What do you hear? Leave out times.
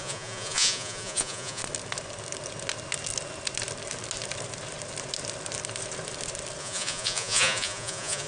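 Wood logs burning in a fireplace, crackling with irregular sharp pops, a handful of them much louder than the rest, over a faint steady hum.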